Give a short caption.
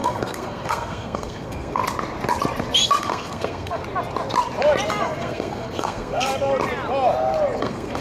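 Pickleball paddles striking a hard plastic ball.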